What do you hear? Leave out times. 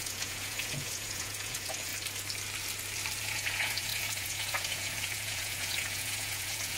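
Eggs frying in hot oil in a skillet.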